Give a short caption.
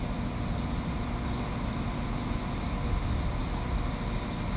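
Northern class 195 diesel multiple unit standing still with its underfloor diesel engines idling.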